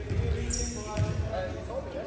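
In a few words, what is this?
basketball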